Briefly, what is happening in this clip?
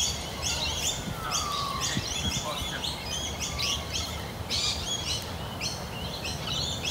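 Birds chirping in a dense chorus, many short calls overlapping, over a steady low rumble.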